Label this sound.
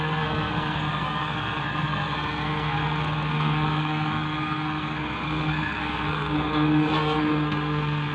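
excavator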